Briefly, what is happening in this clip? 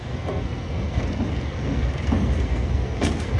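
Nankai 50000 series Rapi:t train running, heard from inside the cabin: a steady low rumble of wheels on rail with scattered faint clicks.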